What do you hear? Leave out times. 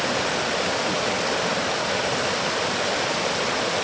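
Steady rush of water pouring over a low weir and running through a shallow, rocky stream.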